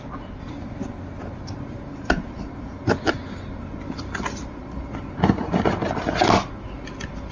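A box and its packaging being handled: scattered taps, clicks and short rustles. The loudest is a sharp knock about six and a half seconds in.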